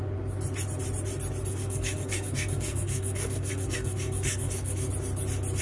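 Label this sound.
brush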